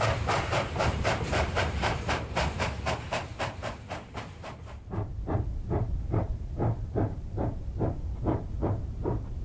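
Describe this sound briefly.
JS-class steam locomotive working hard, its exhaust beating out a rapid, even chuff.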